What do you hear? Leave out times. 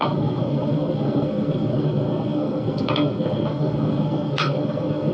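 Tags being taken off a plush toy.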